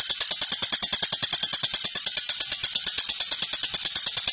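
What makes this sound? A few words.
kingfisher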